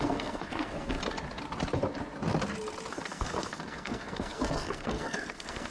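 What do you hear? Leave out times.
Mountain e-bike riding over rough, rocky ground.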